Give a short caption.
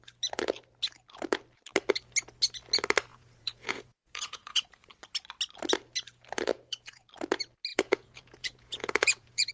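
Rats gnawing and squeaking.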